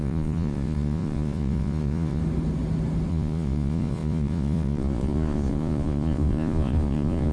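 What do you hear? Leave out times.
Cabin noise of a Boeing 737-700 airliner moving on the ground: a steady low rumble of the CFM56 jet engines and airframe.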